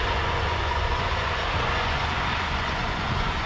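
Scania N250UD bus's five-cylinder diesel engine idling steadily: a constant low rumble with an even mechanical hiss.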